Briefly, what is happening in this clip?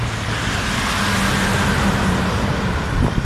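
Road traffic.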